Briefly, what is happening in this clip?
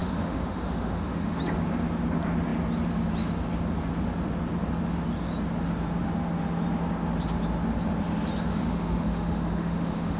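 Outdoor ambience: a steady low hum with scattered short, faint bird chirps.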